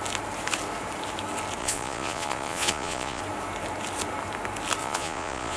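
Scattered light clicks and handling noises of plastic catheter connectors and drainage tubing being fitted with gloved hands, over steady room noise.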